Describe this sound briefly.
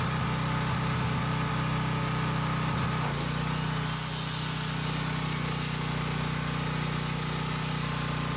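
Sportsman 4000 dual-fuel portable generator's small single-cylinder four-stroke engine running steadily under an electrical load of about 1.7 kW (14.5 amps).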